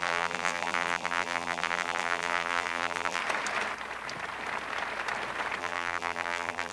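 A large crowd applauding: dense, steady clapping that eases slightly about four seconds in.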